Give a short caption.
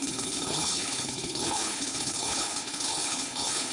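Small 50cc two-stroke mini trail bike engine, a pull-start grass-cutter-type engine, running steadily just after being pull-started, its note swelling and easing slightly.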